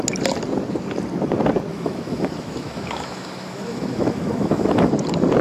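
Wind buffeting the microphone, with crackles and knocks throughout.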